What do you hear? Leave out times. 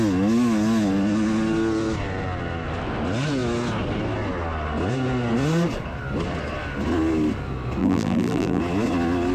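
Dirt bike engine revving while being ridden, its pitch climbing and dropping over and over.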